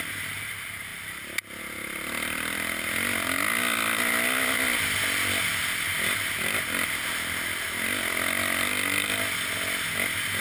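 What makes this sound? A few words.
dirt bike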